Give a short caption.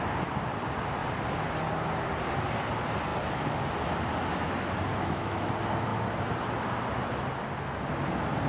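Jet aircraft noise: a steady broad hum of jet engines.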